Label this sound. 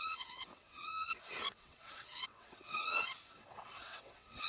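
squeaky toy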